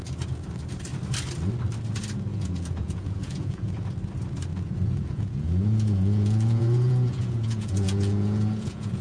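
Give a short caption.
Competition car's engine heard from inside the cabin, revving up and dropping back through gear changes, with knocks and rattles over the rough road.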